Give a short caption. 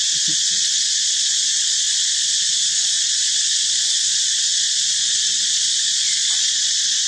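A steady, high-pitched chorus of insects, droning without a break.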